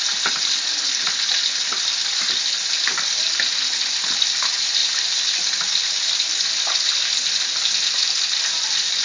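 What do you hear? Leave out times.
Whole fish frying in hot oil in an aluminium wok, a steady sizzle with scattered sharp pops of spattering oil.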